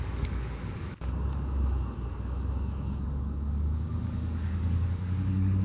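Steady low rumble of a motor vehicle engine running, with a low hum coming in about two-thirds of the way through. The sound cuts out for an instant about a second in.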